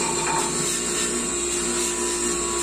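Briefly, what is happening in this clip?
Electric motor driving an abrasive polishing wheel on a tapered spindle, running with a steady whine while a steel part is held against it and ground, throwing sparks. This is the polishing of the steel before bluing.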